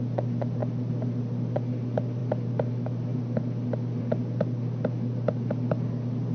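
Stylus tip tapping and ticking on an iPad's glass screen during handwriting: irregular light clicks, a few a second, over a steady low electrical hum.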